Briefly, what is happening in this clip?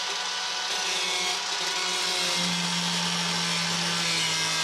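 Angle grinder with a thin cut-off disc cutting a slot through a diesel heater's sheet-metal cover, running steadily under load.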